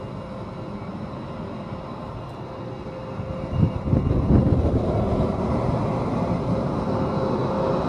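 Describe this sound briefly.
F-22 Raptor's twin Pratt & Whitney F119 turbofan engines at taxi power.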